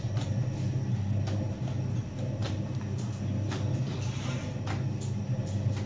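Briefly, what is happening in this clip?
Horizontal dough mixer running, kneading Sangak dough in its trough: a steady low motor hum with frequent short clicks and knocks.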